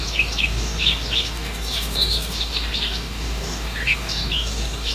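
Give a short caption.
Many small birds chirping continuously, with a few knocks now and then.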